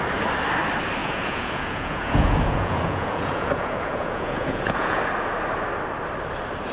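Ice hockey play on a rink: a steady noisy wash of skating and play, with scattered sharp clicks and one heavy low thud a little under two and a half seconds in.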